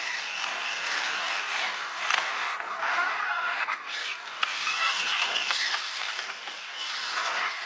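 Spinning reel being cranked to retrieve a lure, its handle and gears turning, over a hiss of strong wind that noise reduction has partly taken out.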